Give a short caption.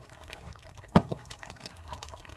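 Mackerel stew simmering in its gravy in a pot: a steady crackle of bubbling sauce.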